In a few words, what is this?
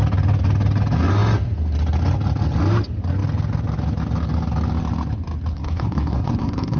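truck engine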